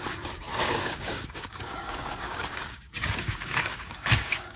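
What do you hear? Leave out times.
Brown packing paper crumpled, wrinkled and smoothed out by hand: irregular crinkling and rustling.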